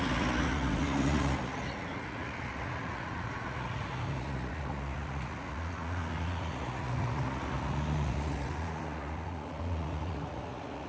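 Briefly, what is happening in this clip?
City street traffic: cars passing through an intersection with low engine and tyre noise.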